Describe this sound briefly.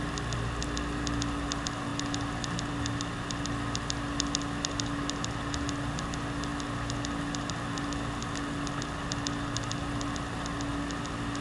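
Underwater ambience picked up by a GoPro in its waterproof housing on the seafloor: a steady hum and hiss with a constant fast crackle of fine clicks.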